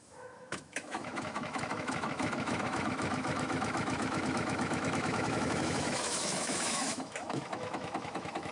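Golf cart's gasoline engine being cranked by its starter: a fast, even chugging that builds over about five seconds, then goes on as a lighter rattle. It cranks without running because the engine is not getting fuel.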